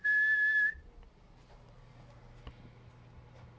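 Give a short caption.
A person whistling a short call: a brief low note, a quick upward sweep.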